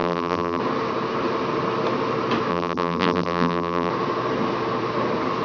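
Steady mechanical hum and hiss with a faint held tone, typical of a running fan. A few faint ticks come around the middle.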